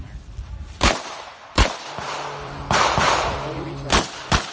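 Four 9mm pistol shots from a Glock 17. The first two come about a second in, three-quarters of a second apart, and a quicker pair follows near the end. A stretch of rushing noise lies between them, about three seconds in.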